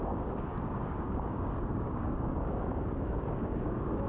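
Loud, steady wind rush buffeting the microphone, mixed with water rushing past the hulls of a Nacra 20 catamaran sailing fast.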